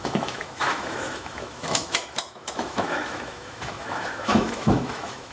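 Irregular footsteps and knocks with a few sharp clicks, the sound of someone walking down into a basement carrying a camera.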